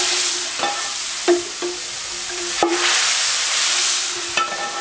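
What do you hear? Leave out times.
Hot tempering oil with fried garlic and whole spices sizzling loudly as it is poured onto cooked red lentils in a pressure cooker, with a metal ladle clinking against the pots several times.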